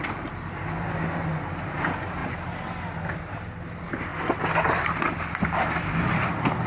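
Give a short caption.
Jeep engine at low crawling revs, revving up and falling back in several throttle blips as it climbs over rocks.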